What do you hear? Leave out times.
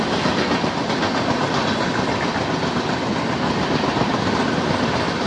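Satyagraha Express train arriving and running past along the platform, a steady, loud train noise throughout.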